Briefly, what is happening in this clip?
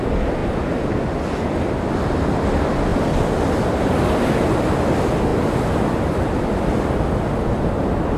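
Heavy storm surf breaking against rocks in a gale: a steady rush of waves, with the wind buffeting the microphone.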